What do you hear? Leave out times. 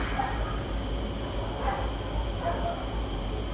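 A cricket chirping in a steady rapid pulse over a low steady rumble.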